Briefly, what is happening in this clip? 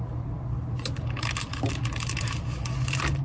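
Long fingernails tapping and scratching on a plastic skincare bottle in scattered clicks.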